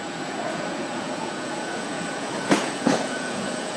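Aircraft engines running: a steady hum and whine carried into the enclosed jet bridge. Two sharp knocks sound near the end, less than half a second apart.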